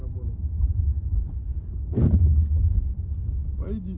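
Steady low rumble of a car driving, heard from inside the cabin, with voices talking over it and a louder burst about two seconds in.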